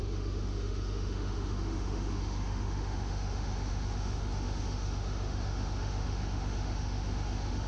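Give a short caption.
Deepak multicrop thresher running steadily under load, a loud even machine noise over a constant low engine note, as dried pearl millet heads are fed into it.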